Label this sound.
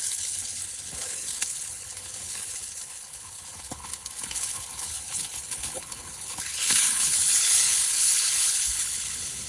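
frying pan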